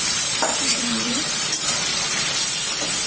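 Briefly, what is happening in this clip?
Prawns sizzling steadily as they fry in hot oil in a metal kadai, stirred with a metal spatula that knocks and scrapes against the pan several times.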